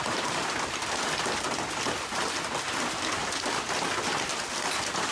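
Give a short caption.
Heavy rain falling steadily in a hailstorm, a dense, even patter of many small impacts on a surface.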